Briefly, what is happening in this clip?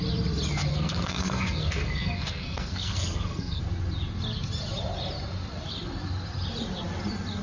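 Small birds chirping over and over, over a steady low hum.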